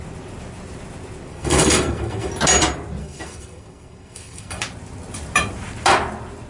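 A metal firebox door on a wood-fired maple syrup evaporator is opened with a clank, followed by a run of sharp metal clanks and scrapes as a steel poker rakes and knocks the coals in the firebox. A low steady rumble from the fire comes before the first clank.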